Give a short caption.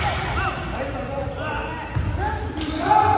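Basketball being dribbled on a hardwood gym floor, repeated bounces under a steady wash of players' and spectators' voices, echoing in a large gym.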